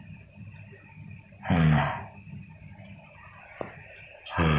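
A cat meowing twice, about three seconds apart, each call short and low-pitched, with a faint click between them.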